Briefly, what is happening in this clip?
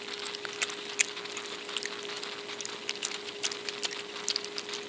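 Pet opossum chewing and smacking its food close up.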